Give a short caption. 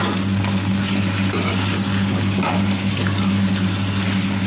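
Raw chicken pieces frying in ghee with browned onions in a steel kadhai, sizzling steadily while a metal spatula stirs them, scraping and knocking against the pan now and then.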